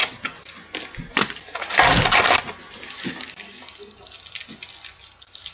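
Wrapped trading-card packs crinkling and rustling as hands rummage through a cardboard hobby box. A louder burst of crinkling comes about two seconds in, then quieter scattered rustles and taps.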